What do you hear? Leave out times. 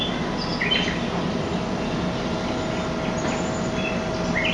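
Birds chirping now and then, a few short high calls over steady background noise.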